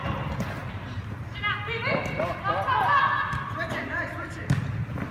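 Players shouting to each other during a soccer game, with a thud of the ball being kicked about four seconds in and footfalls on artificial turf.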